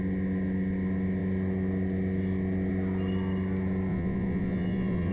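Steady electrical mains hum with a buzzy stack of overtones.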